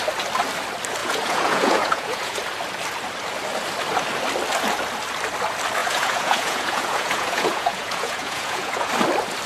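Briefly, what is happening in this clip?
Lake water gently lapping against a small boat's hull.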